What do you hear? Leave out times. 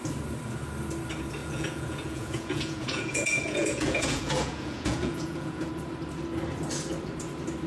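Kitchenware being handled.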